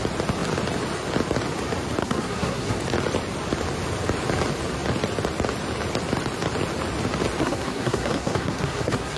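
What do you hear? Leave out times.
Heavy rain pouring down on waterlogged ground and standing water, a dense, steady patter of drops with no let-up.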